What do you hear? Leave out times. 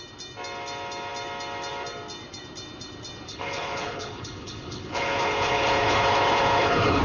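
Diesel locomotive air horn sounding the grade-crossing signal: two long blasts, a short one and a final long one, over a rapidly repeating bell.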